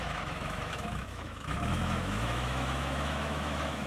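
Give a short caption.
Kubota L5018 tractor's diesel engine working under load while tilling a flooded rice paddy.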